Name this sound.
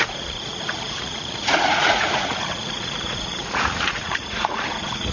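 cast net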